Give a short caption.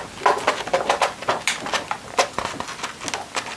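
Paper pages of a graphic novel being flipped by hand.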